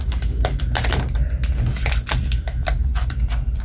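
Fingers handling and picking at a sealed plastic face-mask packet: irregular faint clicks and crinkles of the wrapper, with a sharper click about a second in.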